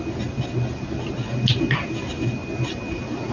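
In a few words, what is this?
click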